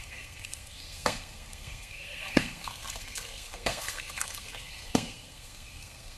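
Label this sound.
fish splashing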